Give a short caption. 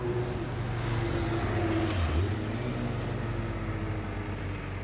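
City street traffic.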